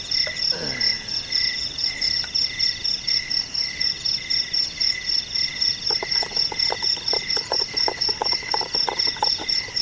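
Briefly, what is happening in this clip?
A night chorus of crickets and other insects calling in steady pulsed trills at several pitches.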